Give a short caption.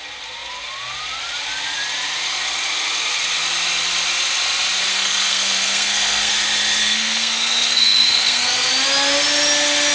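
Electric-motor-driven 3D-printed turboshaft with a gearbox and counter-rotating propellers spinning up: a click.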